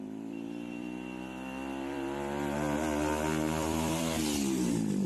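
A KTM 390 motorcycle with a loud exhaust passes close by at a steady throttle. Its single-cylinder engine note grows louder as it approaches and is loudest about four and a half seconds in. It then drops in pitch and falls away as the bike goes past.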